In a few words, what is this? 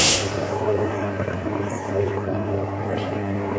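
spray gun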